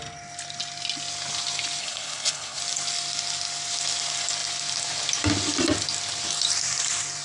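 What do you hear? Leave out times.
Samosas deep-frying in hot ghee in an aluminium pot: a steady sizzle with scattered pops and crackles.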